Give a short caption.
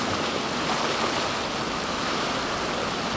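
Water rushing and splashing along the side of a moving boat as dolphins surface beside the hull, with wind buffeting the microphone.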